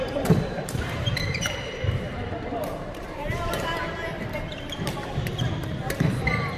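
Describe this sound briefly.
Doubles badminton rally on an indoor court: repeated sharp racket strikes on the shuttlecock and footfalls on the wooden floor, with a few short squeaks.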